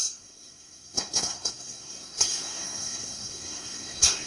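A metal spatula clinking and scraping in a kadai as chicken pieces are stirred into masala frying in oil. A steady sizzle sets in from about halfway, and a sharp knock of the spatula on the pan comes near the end.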